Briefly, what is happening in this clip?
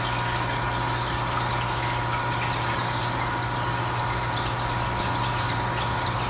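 Air-driven sponge filters in a goldfish aquarium bubbling steadily with small watery pops and trickles, over a constant low hum.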